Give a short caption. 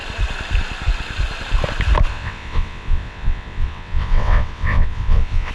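Footsteps on loose creek-bed stones.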